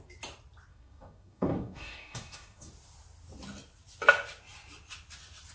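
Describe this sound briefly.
Workshop handling noise: scattered knocks and clatter of metal parts and wooden boards being moved and set down.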